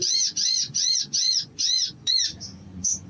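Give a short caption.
Olive-backed sunbird (sogon) singing.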